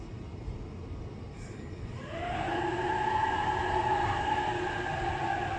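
E657 series electric train moving slowly alongside the platform, with a low rumble from the running gear. About two seconds in, the traction motors start a whine that rises in pitch and then holds steady, louder than the rumble. A single click comes just before the whine.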